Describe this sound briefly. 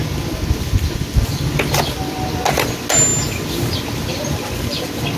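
A few sharp metallic clicks and clinks from tools and parts being handled on the transmission case.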